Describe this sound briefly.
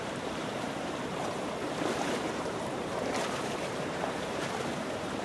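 Stream water rushing steadily over boulders and rock debris, a continuous splashing rush.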